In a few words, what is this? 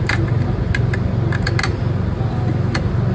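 hand tools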